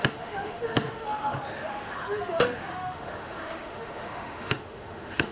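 Long kitchen knife cutting through a peeled watermelon and knocking on the cutting board: about six sharp, short knocks at uneven intervals, over background chatter.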